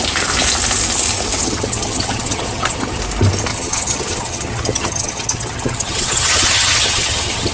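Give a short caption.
Fish frying in hot oil in a pan, sizzling steadily, beside a pot of dal at a boil.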